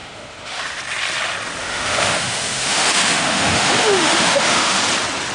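Deep muddy creek water surging and splashing as a four-wheel-drive wagon ploughs into it, a rushing wash that builds over the first couple of seconds and is loudest around the middle.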